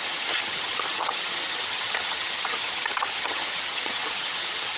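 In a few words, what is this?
handling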